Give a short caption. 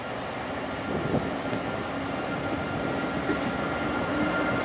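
Pesa Gama SU160 diesel-electric locomotive pulling its train away from a stand, the engine running under load and getting steadily louder as it passes.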